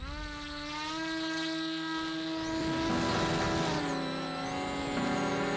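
Motor and propeller of an FPV model aircraft spinning up quickly to a steady high-pitched whine at takeoff, then easing back a little in pitch about four seconds in.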